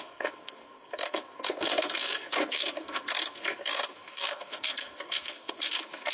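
Ratchet wrench clicking in short, irregular bursts as a throttle body mounting bolt is worked loose. The clicks are sparse at first and come thick from about a second in.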